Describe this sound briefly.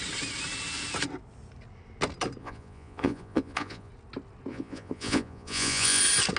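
Cordless drill-driver with a 10 mm socket bit running out the air box's bottom screws.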